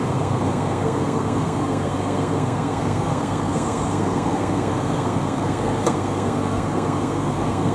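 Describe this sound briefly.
Electric fan running steadily.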